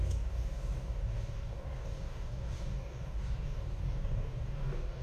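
Steady low background rumble with a faint constant hum above it, and one light click about a third of a second in.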